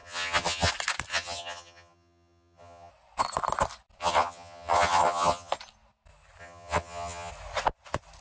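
Small objects crushed under a car tyre: several bursts of cracking and crunching, each lasting about a second or less with short silent gaps between them, including breaking glass from cork-stoppered glass vials. A few single sharp cracks come near the end.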